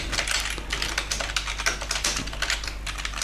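Typing on a computer keyboard: a quick, uneven run of keystroke clicks.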